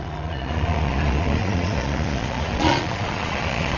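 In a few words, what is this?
freight train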